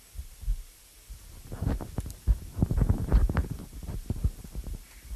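Handheld microphone being handled and passed from one person to another: irregular low thumps and rubbing noise, densest about one and a half to three and a half seconds in.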